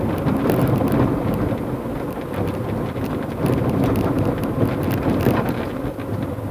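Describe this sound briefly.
Car cabin noise while driving over a rough, worn lane surface: a steady rumble of engine and tyres on the road, with frequent small knocks and rattles as the car jolts over the bumps.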